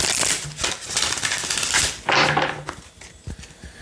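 A deck of oracle cards being riffle-shuffled by hand: a rapid flutter of card edges at the start, then a second, longer flutter about a second in, fading to a few faint card clicks near the end.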